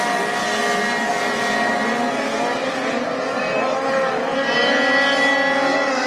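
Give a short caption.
Several snowmobile engines running hard as the sleds race across open water.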